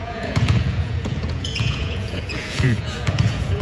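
Basketballs bouncing on a hardwood court, an irregular run of thuds, with a brief murmured 'mm' from a voice near the end.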